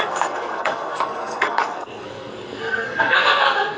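Table-tennis ball clicking sharply off a table and paddles in a quick rally, about two or three hits a second. The clicks stop about halfway through, leaving a quieter, muffled stretch.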